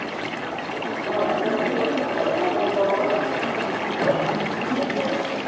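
Steady running water, with faint wavering voice-like sounds over it.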